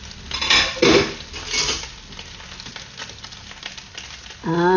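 Kitchen clatter of dishes and a metal spoon, with a few sharp clinks about a half and one and a half seconds in, over faint sizzling from fried rice in a pot.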